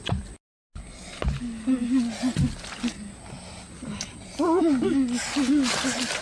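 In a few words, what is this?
hammering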